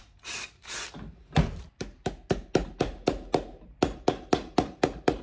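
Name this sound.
hammer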